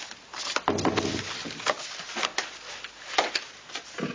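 Knocks and scrapes of a wooden chair and desk as someone sits down, with a low scrape about a second in and scattered sharp clicks.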